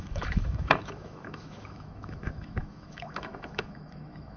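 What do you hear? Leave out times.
Knocks and clicks of a crappie being handled in a kayak and clipped onto a rope fish stringer.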